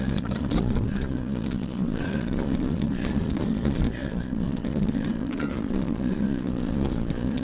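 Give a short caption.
Mountain bike ridden over a race trail, heard close up on the bike: a steady low rumble of tyres on the ground with scattered rattles and clicks from the bike.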